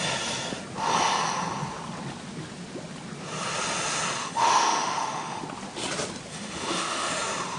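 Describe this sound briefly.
A freediver breathing deeply at the surface.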